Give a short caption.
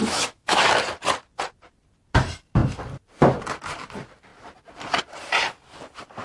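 Unpacking a cardboard box of CNC router parts: irregular scraping and rubbing of cardboard and foam packing, with thunks as parts are lifted out and set down.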